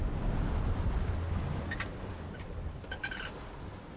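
Wind buffeting the microphone over water rushing past the stern of a Vancouver 34C sailing yacht in a rough sea. A light click about two seconds in and a brief rattle about three seconds in.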